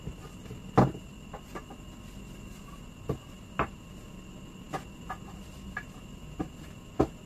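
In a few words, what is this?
wooden boards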